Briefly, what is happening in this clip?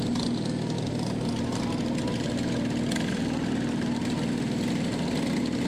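Briggs & Stratton LO206 single-cylinder four-stroke kart engines idling steadily, loud and close, with no revving.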